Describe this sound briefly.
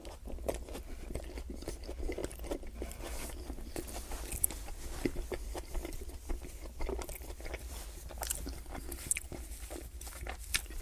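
A person biting into a Burger King Whopper Jr. and chewing it, with many small, irregular clicks of chewing throughout.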